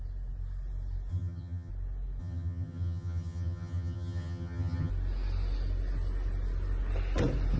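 Car engine idling, a steady low rumble heard inside the cabin, getting a little louder about halfway through. A sharp click comes near the end.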